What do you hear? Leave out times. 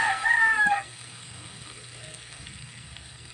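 A metal spoon stirring green papaya strips sautéing in a metal pot.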